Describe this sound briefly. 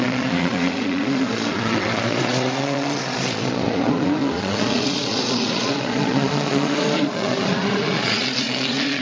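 Engines of several stock-class demolition derby cars revving hard, their pitch rising and falling over and over as they accelerate and back off, several at once.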